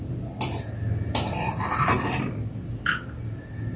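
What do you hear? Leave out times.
A handful of light clinks and scrapes of a spoon against small steel bowls and dishes, spread out over a faint low hum.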